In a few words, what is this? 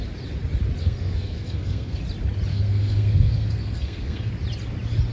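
wind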